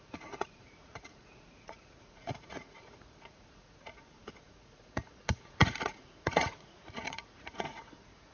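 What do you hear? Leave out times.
Small wooden-handled hand trowel digging into soil and cutting through grass roots, with irregular clusters of scraping and crunching strokes and short pauses between them.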